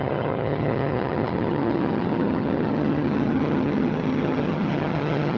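Qantas Airbus A380's four Rolls-Royce Trent 900 turbofans at climb power as the jet passes low overhead just after takeoff: loud, steady jet engine noise. A faint whine in it fades away within the first second or so.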